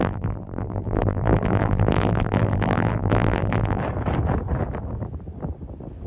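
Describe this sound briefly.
Strong wind buffeting a phone microphone at a grass wildfire, a loud, rough roar that surges and eases in gusts.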